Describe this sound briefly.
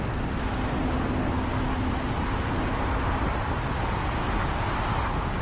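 Car driving on city streets.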